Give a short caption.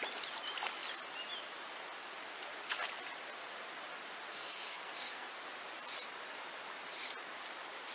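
Shallow river water running over stones, a steady rushing hiss.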